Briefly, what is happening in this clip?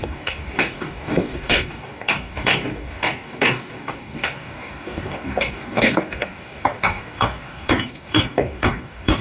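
Stonemason's hammer striking and chipping natural building stones to dress them.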